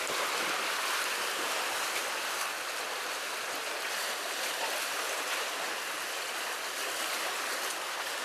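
Sea surf washing and sloshing among the concrete tetrapods of a breakwater, a steady rushing hiss.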